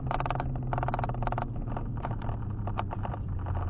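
Car cabin noise while driving in slow highway traffic: steady engine and road hum whose pitch sinks slowly as the car eases off, with one sharp click about three seconds in.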